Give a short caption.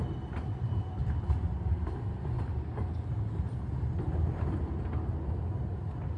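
Electric low-floor city tram rolling through a street junction.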